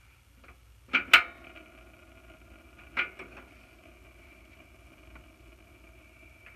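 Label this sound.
propane heater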